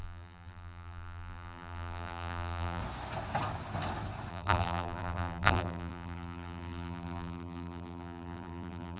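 Heavy diesel earthmoving machinery running with a steady low drone that grows louder toward the middle, broken by two sharp noisy bursts about a second apart.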